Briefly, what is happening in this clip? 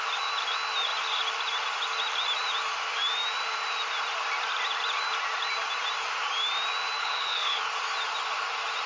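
Longer Ray5 10-watt diode laser engraver running: a steady fan hiss with a low hum, over which the gantry's stepper motors whine in glides that rise and fall as the laser head moves.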